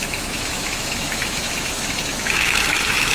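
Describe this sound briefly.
Outdoor ambience that changes in abrupt steps: a steady hiss.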